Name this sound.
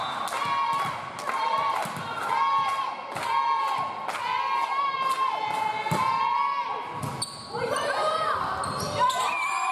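crowd chant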